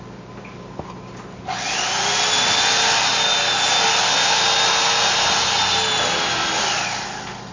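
Small electric motor starts abruptly about one and a half seconds in, runs with a steady high whine for about five seconds, then winds down.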